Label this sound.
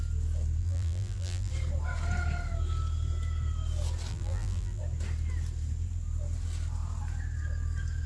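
rooster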